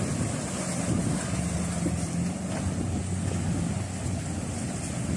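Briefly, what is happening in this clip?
Off-road SUV engines running and revving as the 4x4s crawl over river rocks and through shallow water.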